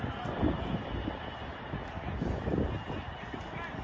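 Football training on an outdoor pitch: distant voices of players over a steady low rumble, with a few short thuds.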